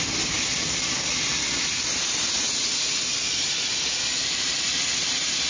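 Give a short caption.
Abrasive sandblasting.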